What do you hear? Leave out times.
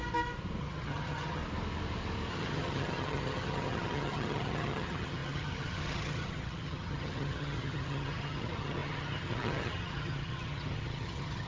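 Motorcycle engine running on the road under rushing wind noise, its note rising and falling with the throttle.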